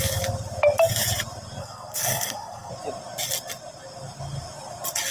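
Mini inverter stick (MMA) welder striking and holding its arc in short goes: about five brief crackling hisses, each under half a second, with two sharp clicks just before a second in.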